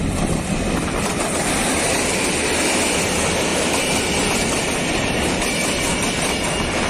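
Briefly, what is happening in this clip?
Diesel-hauled passenger train passing: a loud, steady rush and clatter of coach wheels running over the rails.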